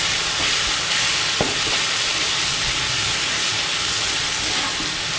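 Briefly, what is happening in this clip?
Onions and ground spice paste sizzling steadily in hot oil in a nonstick wok while a spatula stirs and scrapes through it: the masala being sautéed (kosha) for a curry.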